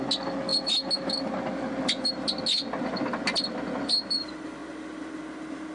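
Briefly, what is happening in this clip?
Cat 312BL excavator's diesel engine working harder while its steel tracks give sharp metallic clanks and squeals, as when the machine travels.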